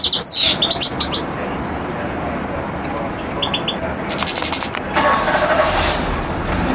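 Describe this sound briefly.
European goldfinch singing.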